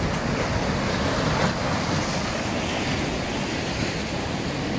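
Wind rumbling and buffeting on the microphone over the steady wash of ocean surf.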